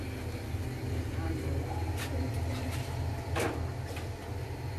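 A steady low rumble, with a few sharp metallic clinks against a large aluminium cooking pot as raw beef is mixed in it by hand; the loudest clink comes a little past halfway.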